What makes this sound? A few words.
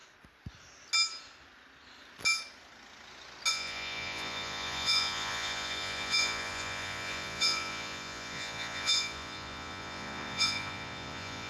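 crossing bell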